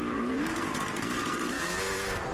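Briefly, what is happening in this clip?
Honda CR two-stroke motocross bike engine revving up and down as it is ridden, its pitch rising and falling with each burst of throttle.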